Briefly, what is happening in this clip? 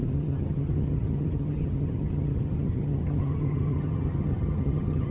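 Steady, loud low rumble of airliner cabin noise on the approach, heard from a window seat over the wing: jet engines and rushing air past the extended flaps, with no change in level.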